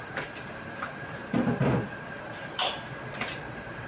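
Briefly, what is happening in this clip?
Occasional sharp clicks and knocks of cooking in a stainless steel pan.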